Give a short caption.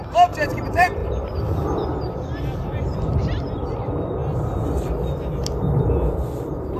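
Outdoor sideline sound of a football match: faint, distant shouts of players and spectators over a steady low rumble.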